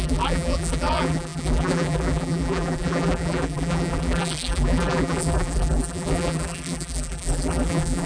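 Wind buffeting the microphone, with scattered clinks and rattles of metal snow chains being handled at a car's front wheel.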